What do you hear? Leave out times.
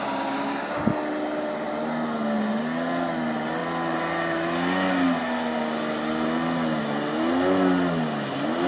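Kawasaki JS550 stand-up jet ski with a swapped-in Tigershark 640 two-stroke twin, running at speed on the water, its engine pitch rising and falling again and again as the throttle is worked. The engine is freshly tuned and running well.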